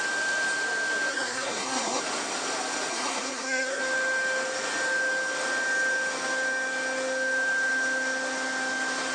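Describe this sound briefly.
The two 3.5 kW air-cooled spindles of a double-head CNC router whine at a steady high pitch while carving a pattern into a wood panel, over the hiss of the cutting. Lower hums come and go underneath.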